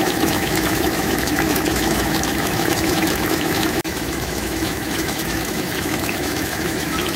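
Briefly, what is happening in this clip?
Chicken tikka masala sauce simmering in a pan: a faint, steady bubbling sizzle, with a low steady hum behind it.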